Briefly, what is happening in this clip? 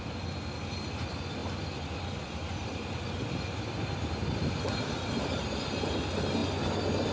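Passenger train approaching along the platform, a steady low engine hum growing gradually louder.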